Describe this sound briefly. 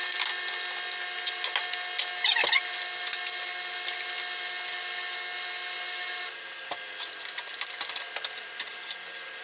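Scattered clicks, taps and light rattles of small parts being handled as recessed LED light fittings and their wiring are fitted into a wooden shelf.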